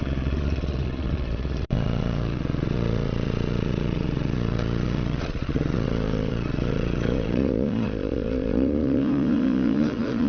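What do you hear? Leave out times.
Enduro dirt bike engine running under load off-road, its revs rising and falling quickly as the throttle is worked, with scraping and clattering from the bike.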